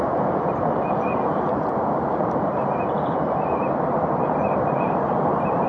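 A steady, even rushing background noise with no rhythm to it. Over it, faint short high bird calls repeat every half second or so.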